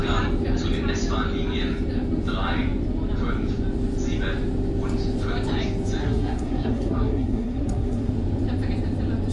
Berlin-Friedrichshain, Berlijn, Duitsland - 1 minute S-Bahn trip.
1 minute S-Bahn trip from Treptower Park to Ostkreuz. Binaural recording.
13 September 2012, 23:15